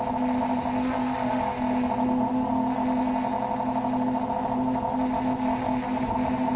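DJI F450 quadcopter's motors and propellers whirring steadily in flight, heard from the camera mounted on its frame: a constant hum of several steady pitches over a rushing hiss.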